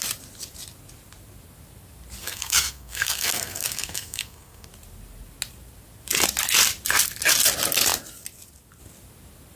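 Small clear plastic bags of round diamond-painting drills crinkling as they are picked up and handled, in three short spells with quiet between; faint.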